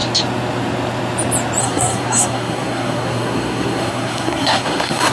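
Pet rodent screaming: short, very high-pitched squeaks in three bursts, at the start, about one and a half seconds in and near the end.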